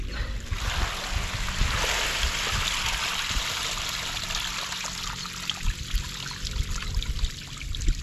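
Water splashing and trickling as a plastic basin is dipped into a netted pen crowded with catfish fingerlings and lifted out full of fish and water. The splashing is heaviest in the first half and then eases.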